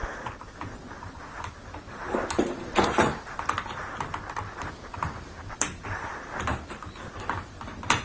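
Clicks and knocks of metal and plastic parts being handled as a camera head is fitted into a quick-release mount on the end of a metal camera-crane bar. There is a cluster of clicks about two and a half seconds in and a sharper knock about five and a half seconds in.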